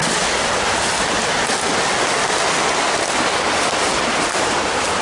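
A rain-swollen stream rushing steadily over rocks, making an even wash of water noise, with a few scattered light ticks on top.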